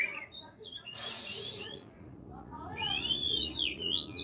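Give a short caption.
Oriental magpie-robin singing.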